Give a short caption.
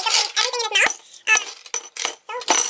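Small decorative rocks clinking as they drop into a mason-type jar, in scattered clinks, while a baby babbles.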